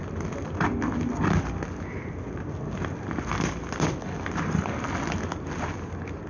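Taped, plastic-wrapped parcel crinkling and crackling as it is handled, with a few sharp crackles, the loudest about three and a half seconds in.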